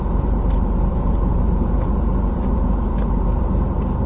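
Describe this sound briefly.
Steady low rumble of a car idling, heard from inside the cabin, with a few faint clicks.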